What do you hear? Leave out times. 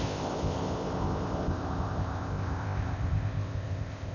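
Small ocean waves breaking and washing up a sandy beach, a steady surf hiss, with wind rumbling on the microphone.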